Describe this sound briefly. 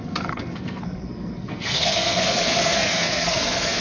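A few faint clicks.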